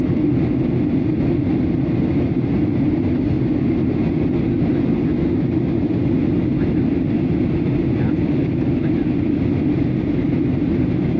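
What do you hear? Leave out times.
Airbus A320-family airliner's jet engines at takeoff thrust heard inside the cabin over the wing, a loud steady rumble through the takeoff roll, liftoff and initial climb.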